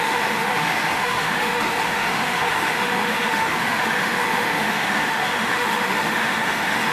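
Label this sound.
milling machine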